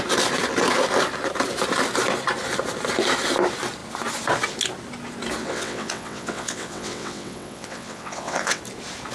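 Plastic blister packaging and its card backing crinkling, snapping and tearing as a small soft camera case is pulled free, with the loudest sharp snaps about three and a half and four and a half seconds in. After a quieter stretch, the fabric case rustles and clicks as it is handled.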